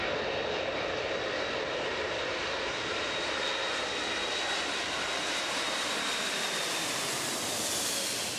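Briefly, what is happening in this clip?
Boeing 747 jet engines passing low overhead on landing approach: loud jet noise with a steady high fan whine.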